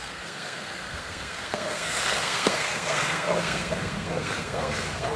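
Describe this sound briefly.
Milk poured into hot fried spice paste in a metal kadai sizzles.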